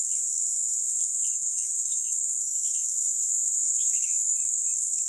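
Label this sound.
insects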